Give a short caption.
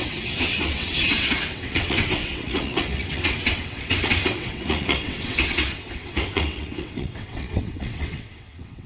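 Container freight train's wagons rolling past, steel wheels clattering over the rail joints in a dense run of knocks.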